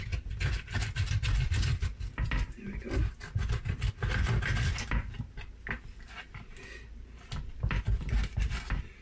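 Serrated kitchen knife sawing through marinated ribs on a bamboo cutting board: quick rasping strokes with knocks of the blade and meat on the wood. The sawing eases off a little past halfway, then picks up again near the end.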